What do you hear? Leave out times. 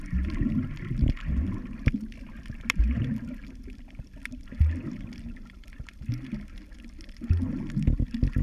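Muffled water sloshing and gurgling heard from a camera held underwater.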